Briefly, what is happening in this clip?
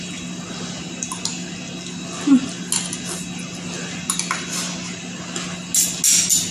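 Metal fork and spoon clinking and scraping against ceramic plates and bowls during a meal.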